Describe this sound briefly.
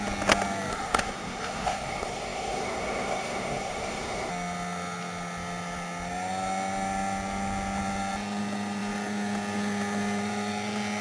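Boat motor running steadily under way.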